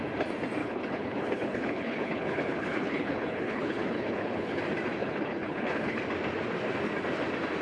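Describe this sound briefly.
Freight train cars rolling past close by: a steady loud rumble with the clickety-clack of steel wheels over the rail joints.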